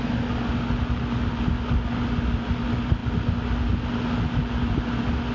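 Vintage Eskimo 20-inch box fan, model 2020, running on high: a steady rush of air with a steady motor hum underneath, and the fan's airflow buffeting the microphone.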